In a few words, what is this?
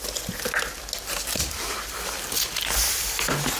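medical monitor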